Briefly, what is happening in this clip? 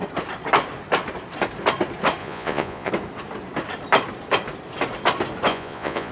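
Diesel locomotive's multi-chime air horn blowing a long blast, a short one and another long one.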